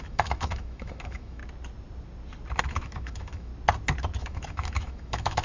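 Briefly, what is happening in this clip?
Typing on a computer keyboard in quick runs of keystrokes.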